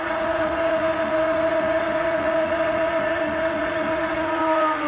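A commentator's long drawn-out "gol" cry, one steady held note that starts to fall near the end, over a stadium crowd cheering.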